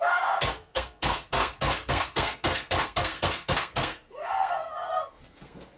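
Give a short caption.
A boy yelling.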